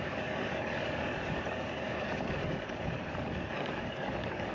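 Steady rumble and rattle of a golf cart running on a gravel track right beside a long freight train of tank cars.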